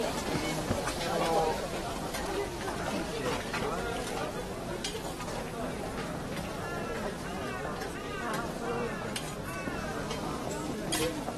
Tokyo, Uedo Park - food alley
a narrow alley with food stalls on one side (cooks making all kind of dishes, frying, steaming, boiling) and picnic tables on the other (all taken by people talking and contemplating nature)